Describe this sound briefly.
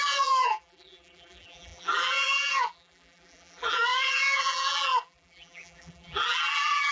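Chickens clucking in quick short notes.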